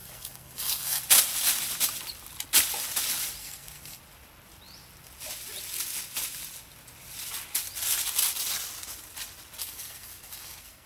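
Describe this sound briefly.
Leaves and thin branches rustling in irregular bursts as a young monkey moves about in a leafy bush, with a few sharper crackles early on and softer rustles later.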